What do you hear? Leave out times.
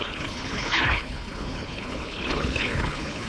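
Mountain bike rolling down a dirt trail: a steady rumble of tyres over the ground.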